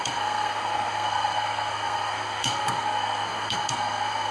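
Steady whir with a faint whine from the cooling fans of a TronXY P802 3D printer that is switched on and idle. Short, sharp clicks come in pairs three times as its control-panel buttons are pressed to scroll the menu.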